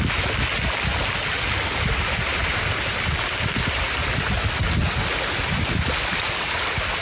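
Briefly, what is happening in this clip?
Park fountain: a tall water jet falling and splashing steadily into its stone basin.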